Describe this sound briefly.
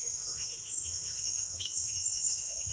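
Steady, high-pitched insect chorus, with a few sharp clicks and some short repeated chirps over it.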